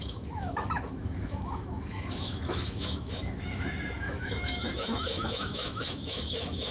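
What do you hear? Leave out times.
Mixed flock of chickens, ducks and turkeys calling and clucking while being fed, with short calls and sliding notes.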